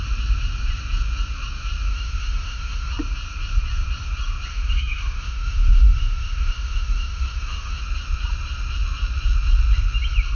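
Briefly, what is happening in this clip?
Steady chorus of frogs and insects trilling in several pitch bands at once, with a few short chirps on top, under a low rumble that swells now and then.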